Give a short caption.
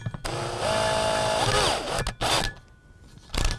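DeWalt DCD997 brushless cordless drill, fitted with a carbide hole saw, running free in the air.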